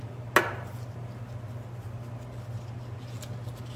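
A single sharp click about half a second in, then faint rustling and light taps of construction paper being handled and pressed down onto glued paper, over a steady low hum.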